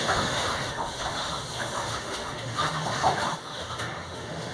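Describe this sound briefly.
Pot of water at a rolling boil, bubbling steadily.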